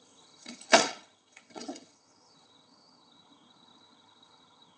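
Two brief handling noises, the louder about a second in and a smaller one just under a second later, as the cloth mask is moved about on the sewing-machine table; a faint steady high whine sits under them.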